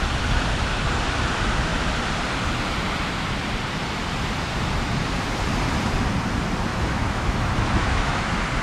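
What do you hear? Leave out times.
Wind buffeting the microphone: a steady, loud rush with ragged low rumbling.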